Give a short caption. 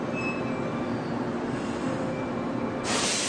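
Yellow JR West electric train, Okayama depot set B14, running slowly out of the station, its motors and wheels making a steady sound with a few faint steady tones.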